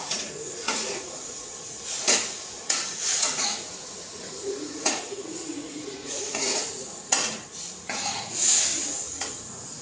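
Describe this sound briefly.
Metal spatula scraping and clinking irregularly against a metal kadhai while lumps of jaggery are stirred to melt in a little water.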